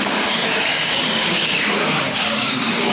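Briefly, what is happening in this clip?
Radio-controlled monster trucks racing across a concrete floor: the whine of their electric motors and gears rises and falls, with a few short knocks as they go over the ramps.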